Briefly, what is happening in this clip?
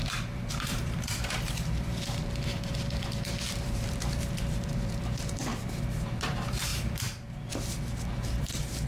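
Tissue paper being folded over a sheet of printer paper and taped down by hand: scattered light clicks, taps and crinkles of paper and tape on a desk.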